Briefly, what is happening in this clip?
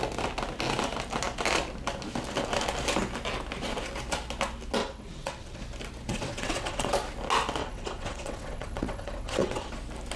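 Action figure packaging, cardboard box and plastic, being handled and opened: rustling and crinkling with scattered sharp clicks and snaps, about a dozen through the stretch.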